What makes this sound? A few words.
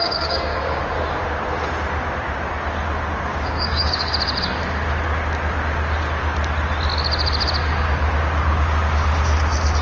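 bird, locomotive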